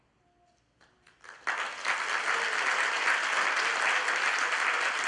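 Audience applause after a performance ends: a hush with a few scattered claps about half a second in, then full, steady applause from about one and a half seconds in.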